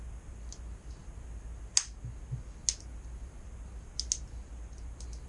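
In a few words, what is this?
clicks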